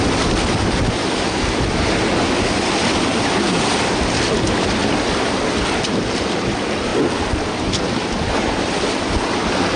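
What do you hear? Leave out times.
River rapids rushing steadily around an inflatable catamaran raft, the whitewater a constant churning roar.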